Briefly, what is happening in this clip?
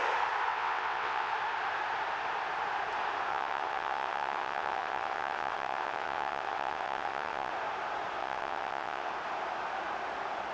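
Large football stadium crowd cheering a goal.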